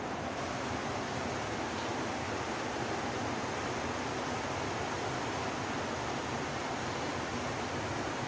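A steady, even hiss that starts abruptly about a quarter of half a second in and holds at one level throughout.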